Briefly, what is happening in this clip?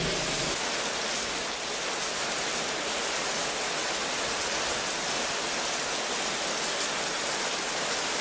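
Heavy thunderstorm rain falling steadily: a dense, even hiss with no distinct thunderclaps.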